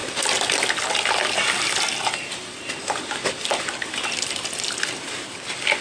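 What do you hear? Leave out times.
Soft, chalky white cement chunks crumbled and crushed by hand over a clay pot.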